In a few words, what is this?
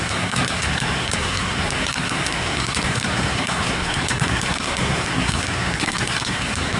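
campfire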